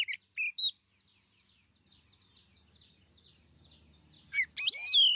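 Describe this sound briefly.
Female Oriental magpie-robin singing.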